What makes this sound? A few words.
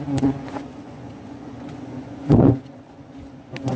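wasps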